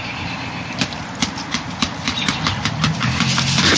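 Aluminium soda can shaken hard by hand, the drink sloshing inside in a run of sharp knocks that start about a second in and quicken steadily, with a low hum building under them near the end.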